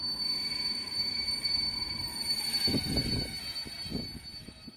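Locomotive-hauled passenger train, led by an EU07 electric locomotive, running slowly into the station with a steady high squeal over a low rumble. A few heavy thumps come about three seconds in and again about a second later.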